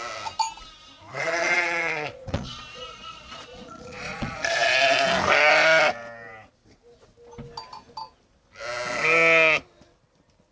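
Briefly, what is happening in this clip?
A flock of sheep bleating, several loud, wavering bleats one after another with short pauses between.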